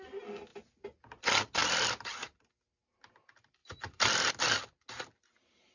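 Cordless drill run in two short bursts of about a second each, with a brief third burst just after the second.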